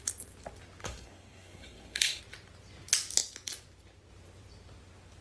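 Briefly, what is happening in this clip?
Shell of a large cooked prawn being cracked and peeled by hand: irregular crackles, snaps and tearing as the head and shell are pulled from the meat.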